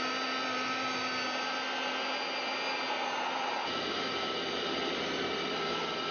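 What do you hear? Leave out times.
1/16-scale RC Iveco vacuum road sweeper model running, its electric motors giving a steady whir with several high whining tones.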